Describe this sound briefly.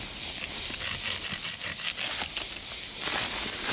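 Footsteps crunching through a thick layer of fallen bamboo leaves, rapid crackling and rustling in two stretches.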